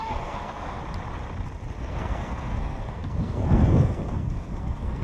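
Wind rushing over the action camera's microphone while sliding downhill, mixed with the hiss and scrape of snow under the rider, swelling about four seconds in.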